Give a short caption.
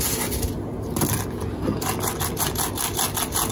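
Donut holes being shaken in a glass bowl of cinnamon sugar: a thump as they drop in.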